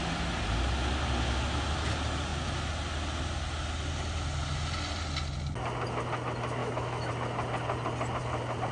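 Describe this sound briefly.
Heavy dump truck's diesel engine running as its hydraulic bed tips and a load of gravel slides out with a steady rushing hiss.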